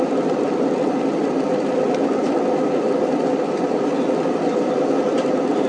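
Steady engine drone and rushing airflow inside the cabin of an Airbus A320 airliner on its descent to land, with a constant hum running under the noise.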